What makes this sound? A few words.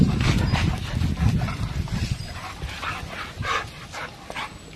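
dog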